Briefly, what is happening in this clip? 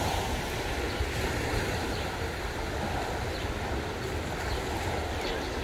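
Wind buffeting the microphone in gusts over the wash of gentle surf on a rocky shoreline.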